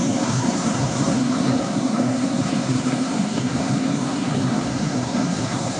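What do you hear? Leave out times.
A steady mechanical drone with a low rumble, unchanging.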